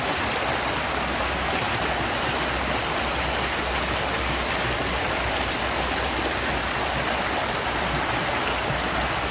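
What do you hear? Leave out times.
Small rocky stream cascading over boulders: a steady rush of water.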